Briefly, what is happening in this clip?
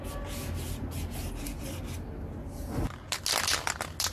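Paper being crumpled and crinkled by hand: dense irregular crackling in two bouts.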